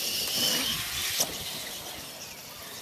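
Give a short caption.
Radio-controlled Clod Buster monster trucks' electric motors and gears whining as they drive over grass, the pitch rising and falling as they speed up and slow down.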